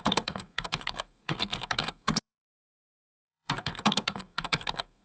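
Typing on a computer keyboard: two runs of quick keystrokes, with a pause of about a second between them.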